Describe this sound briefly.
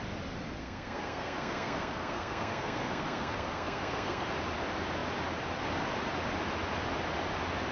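Steady rushing of small waterfalls pouring over a limestone barrier into a lake.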